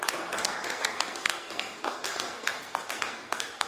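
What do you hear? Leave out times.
Applause from a small group.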